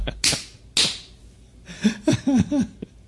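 Two sharp hits about half a second apart, each trailing off in a hiss, the second hiss longer, followed by a man's short bursts of laughter.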